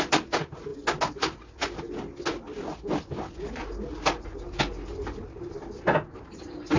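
Short, irregular strokes of a long-handled brush scrubbing a tiled shower floor, with a louder knock near the end. A bird cooing runs under it, in a pigeon's low register.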